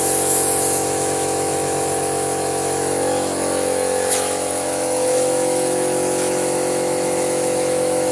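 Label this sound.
spray gun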